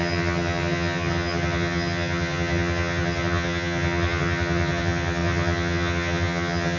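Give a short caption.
Quad bike (ATV) engine running steadily while riding an off-road trail.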